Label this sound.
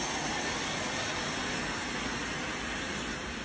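jet airliner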